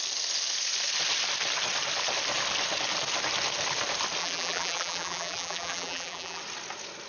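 Hot oil in an electric deep fryer sizzling and bubbling hard just after a basket of breaded fish, potatoes and green tomatoes has been lowered in. The sizzle eases a little near the end.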